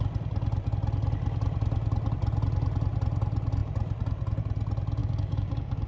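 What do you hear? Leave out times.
Buell XB12S Lightning's air-cooled V-twin engine idling steadily.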